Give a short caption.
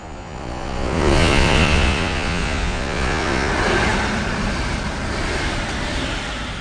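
RegioJet locomotive-hauled passenger train passing through the station at speed without stopping.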